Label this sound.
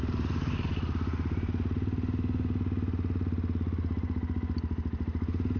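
motorcycle engine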